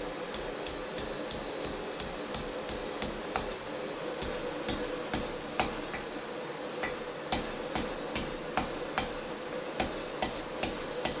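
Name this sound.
forging hammer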